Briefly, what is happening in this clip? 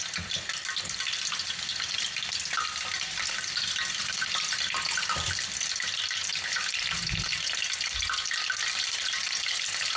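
Battered pieces of salt cod (baccalà) deep-frying in a steel pot of oil, giving a steady crackling sizzle.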